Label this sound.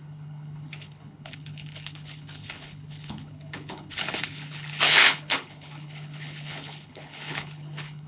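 plastic bag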